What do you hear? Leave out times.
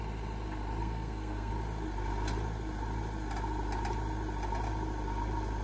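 Diesel engines of a JCB backhoe loader and a Mahindra 575 DI tractor running steadily while the loader works.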